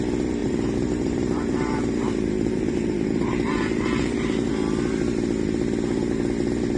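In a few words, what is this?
RC car engine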